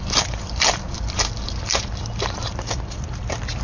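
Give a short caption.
Crunchy hard-shell taco being bitten and chewed.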